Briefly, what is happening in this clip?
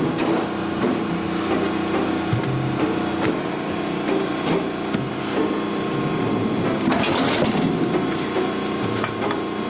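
Factory machinery hum with bouts of rustling and crackling as die-cut pieces of black sheet material are pulled free of the cut sheet by hand.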